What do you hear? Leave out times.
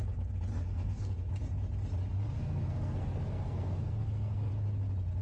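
1963 Chevrolet Impala drag car's engine idling loudly, heard from inside the cabin.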